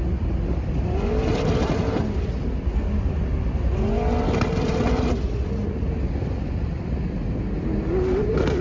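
Funco FD9 sand car's twin-turbo LS V8 engine running loud under hard acceleration, its revs climbing and dropping three times: about a second in, around four seconds in and around eight seconds in.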